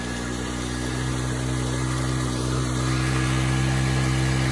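Honda CD 70 motorcycle's small single-cylinder four-stroke engine running steadily under load, driving a belt-driven water pump; the engine note holds one pitch and grows slightly louder.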